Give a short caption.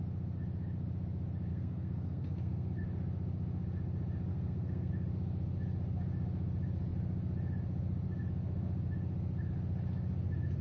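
Steady low drone of a 3000 class diesel-electric railcar under way, heard from inside: diesel engine and running gear.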